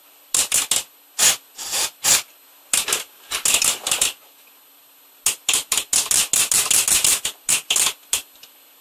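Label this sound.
clicks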